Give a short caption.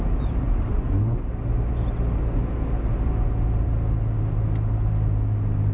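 Inside the cabin of a 1985 Mazda RX-7 GSL-SE: the 13B rotary engine and road noise at highway speed.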